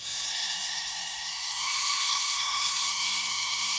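Skeye Nano micro quadcopter's four tiny motors and propellers spinning up: a high-pitched whine of several close tones that rises quickly as they start, then steps up in pitch twice as the throttle is raised.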